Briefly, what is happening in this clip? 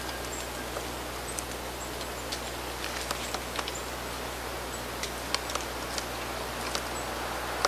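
Black-backed woodpecker pecking and flaking bark off a tree trunk.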